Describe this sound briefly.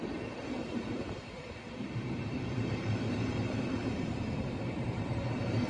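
Flixtrain passenger coaches rolling past as the train pulls out of the station, steel wheels rumbling on the rails over a steady low hum, getting slightly louder as it goes.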